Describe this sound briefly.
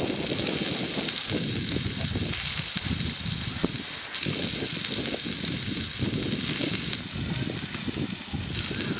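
Butter and sliced onions sizzling on a large hot iron griddle, stirred and scraped with a perforated metal ladle.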